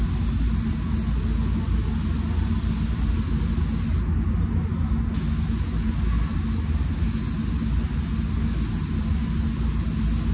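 Paint spray booth's air-handling fans running: a steady low rumble under a constant rush of air, with the upper hiss dipping briefly about four and a half seconds in.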